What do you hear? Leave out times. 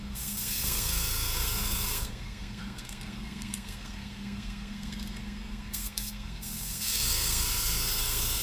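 Iwata airbrush spraying paint in three hissing bursts.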